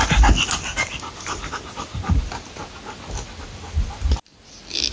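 A dog panting quickly close to the microphone, mixed with low thumps of footsteps on the forest floor. The sound cuts off abruptly about four seconds in.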